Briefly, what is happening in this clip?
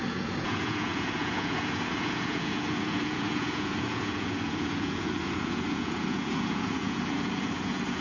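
Heavy diesel engines of road-building machinery, a road roller and a motor grader, running steadily.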